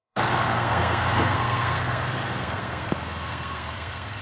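Snowmobile engine running as it tows a camper sled along a snowy trail. It cuts in abruptly and grows steadily fainter as the machine pulls away.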